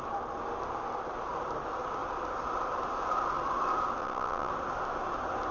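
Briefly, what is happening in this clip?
Cabin noise of a Docklands Light Railway B07 Stock train under way.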